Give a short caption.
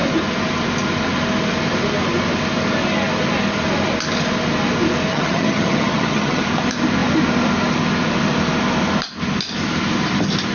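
Food-stall kitchen work.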